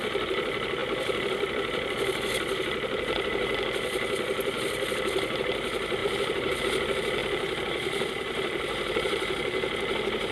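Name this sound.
boat engine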